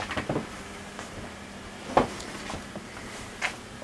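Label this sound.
handling noise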